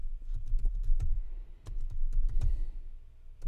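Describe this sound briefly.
Typing on a computer keyboard.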